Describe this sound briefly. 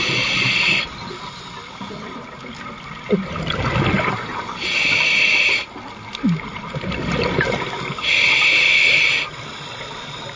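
Scuba diver's regulator breathing underwater.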